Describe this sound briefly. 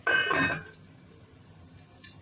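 A metal spoon clinking and tapping lightly against a nonstick frying pan.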